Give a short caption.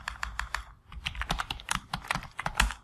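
Computer keyboard typing: quick, irregular keystroke clicks as a password is entered at a login prompt.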